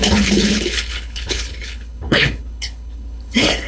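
A hand rummages through paper entry slips inside a large ceramic mug: a rustling with light clinks against the mug in the first second, then one sharper, louder sound a little past halfway.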